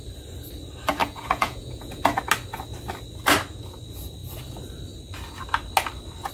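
Scattered light plastic clicks and snaps as the 9-volt battery and battery-box cover are handled and fitted on a Vaultek LifePod 2.0 safe, with one sharper click about three and a half seconds in.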